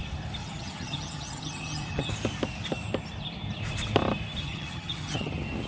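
Outdoor lakeside ambience: small animal calls chirping and trilling, high-pitched and repeated, over a steady low rumble, with a few light clicks and one brief louder knock about two-thirds of the way through.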